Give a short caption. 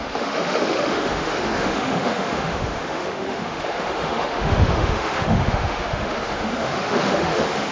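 Sea washing against the rocks below in a steady rush, with wind buffeting the microphone in low gusts.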